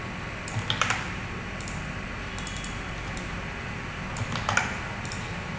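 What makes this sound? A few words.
computer keyboard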